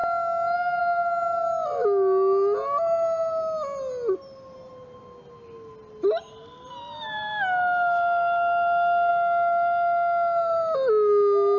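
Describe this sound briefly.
Gray wolf howling: long held howls that slide and drop suddenly in pitch, with short pauses between them. At times two howls at different pitches overlap.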